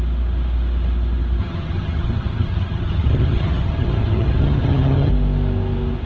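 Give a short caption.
Osaka Monorail train running along its elevated concrete guideway, heard from inside the front car: a steady low rumble from the rubber-tyred running gear.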